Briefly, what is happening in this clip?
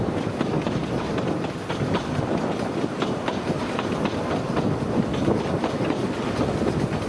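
Narrow-gauge railway train running steadily along the track: continuous rolling noise of the wheels on the rails, with fast, irregular clicking.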